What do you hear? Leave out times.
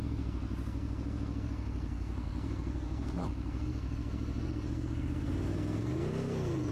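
2021 Aprilia Tuono Factory's V4 engine running steadily at low revs.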